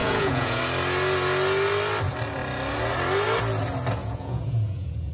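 Ford Mustang doing a burnout: the engine revs up and is held high while the rear tyres spin. The pitch dips and climbs again about halfway through, then the revs ease off near the end.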